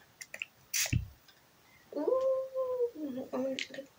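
One short spritz from a pump spray bottle of makeup setting spray about a second in, followed by a low thump. A long, steady voiced sound follows a second later.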